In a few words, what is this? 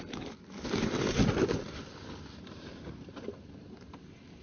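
plastic bag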